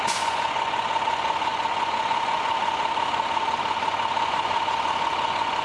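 Emergency vehicles idling close by: a steady engine hiss with a high, constant whine, and a short hiss about half a second in. The sound cuts off suddenly near the end.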